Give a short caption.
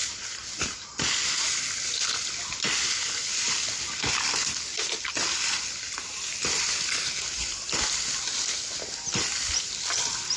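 Hand hoe chopping into dry, cleared soil.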